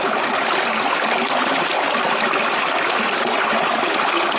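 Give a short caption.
Shallow rocky stream running and gurgling, with occasional splashes from wading feet and hands reaching into the water.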